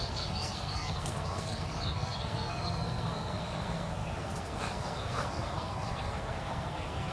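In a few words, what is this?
bird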